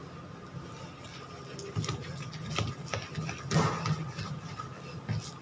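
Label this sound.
dough kneading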